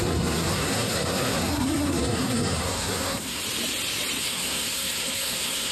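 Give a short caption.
Touchless automatic car wash spraying a car with high-pressure water and foam from its overhead gantry arm.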